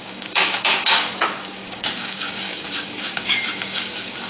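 A few sharp knocks as ground spices are tapped out of a small bowl into a nonstick frying pan. Then a wooden utensil stirs and scrapes the pan, with small clicks and brief metallic rings, over a light sizzle of onion, ginger and garlic frying in oil.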